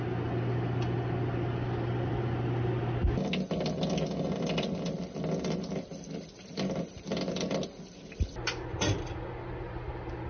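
A steady low hum from a running oven. About three and a half seconds in, a tap runs and potatoes are rubbed clean under the water for about five seconds. Then come a couple of light knocks, and the hum returns.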